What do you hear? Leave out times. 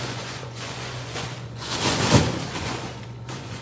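Soft rustling and handling noises as items are moved about.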